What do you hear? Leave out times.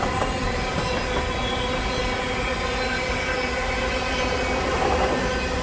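Freight train of covered hopper cars rolling past with a continuous low rumble from the wheels on the rails and occasional clacks. A steady high-pitched wheel squeal at several pitches runs over it.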